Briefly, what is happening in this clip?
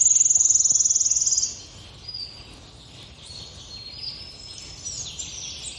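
Birds singing: four loud bouts of a fast, buzzy high trill that ends in a held high note, with softer chirps and twitters in between.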